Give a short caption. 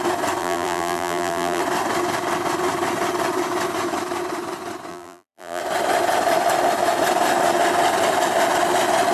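Engine of a small vintage tractor running steadily under load as it pulls a plow.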